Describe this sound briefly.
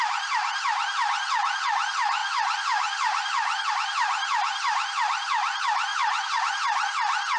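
London police car siren.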